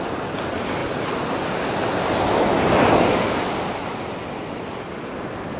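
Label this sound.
ocean surf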